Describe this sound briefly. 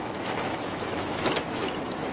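Loaded Surly Ogre touring bicycles rolling over cobblestones: a steady rattling clatter of tyres, racks and panniers, with many sharp knocks.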